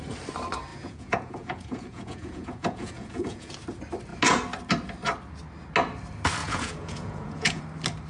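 A rusty lower shock-absorber bolt and the rear shock being worked loose by hand: scattered metallic clinks, knocks and scrapes, the sharpest knock about halfway through.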